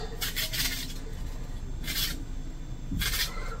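Kitchen knife slicing through an onion held in the hand: a few faint, crisp cuts, spaced out, against quiet room tone.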